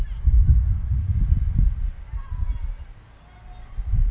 Outside South Hall North Entrance. Set on top of the short wall dividing the bike storage from the pathway. Facing West towards South Hall Quad. Sunny and warm out.
Placed about 4ft off the ground on a small tripod. No dead cat used.